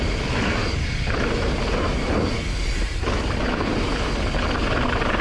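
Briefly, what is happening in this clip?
Wind rushing over an action camera's microphone and tyres rumbling on gravel and dirt as a mountain bike rides fast downhill.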